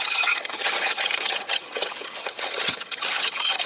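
Clear plastic zip-lock bag crinkling as hands pull its seal open, a dense run of irregular sharp crackles.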